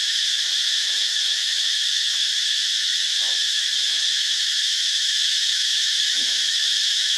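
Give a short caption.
A steady, high-pitched insect chorus drones without a break.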